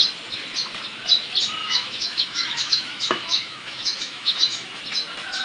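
Hand-held metal grater scraping kernels off an ear of white corn, in short rasping strokes a few times a second.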